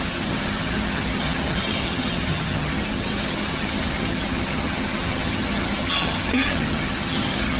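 Steady mechanical hum and hiss with a constant low tone, with two short sharp crackles about six seconds in.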